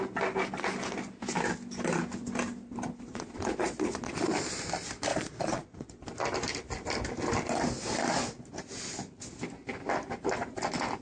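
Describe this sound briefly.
Rottweiler eating dry kibble from a bowl: irregular crunching and chewing, with short pauses.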